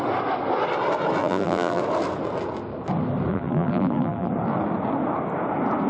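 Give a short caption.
USAF F-16 fighter's jet engine in afterburner during a close display pass.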